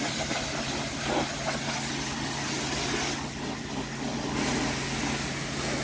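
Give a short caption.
Pressure washer spraying down a truck's engine bay and cab: the hiss of the water jet over a steady engine hum, the spray easing off briefly a few times.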